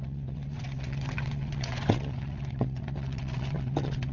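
A few sharp knocks and clicks as a shower curtain rod is fitted up between the cabinets, three in all, over a steady low hum.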